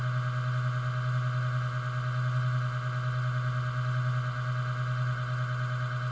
Jonavos g., Kaunas, Lithuania - LED signal board hum
A close proximity recording of LED signal board box near an industrial building courtyard entrance. A rhythmic hum sometimes breaks down into a glitchy weird sound and then comes back into an engine-like groove. Traffic passing by can be heard as well. Recorded with ZOOM H5.